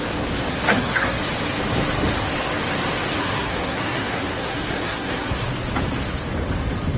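Scania V8 truck on the move: a steady rushing wash of road and wind noise with a faint low engine hum underneath, and a couple of light clicks about a second in.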